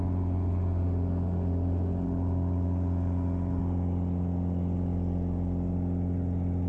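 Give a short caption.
Piston engine and propeller of a single-engine aerobatic plane heard from inside the cockpit, running steadily through aerobatic manoeuvres.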